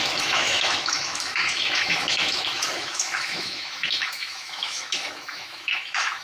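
Half-moon pastries deep-frying in hot oil in a wok, sizzling and crackling with sharp pops. The sizzle thins out after about three seconds, leaving scattered pops.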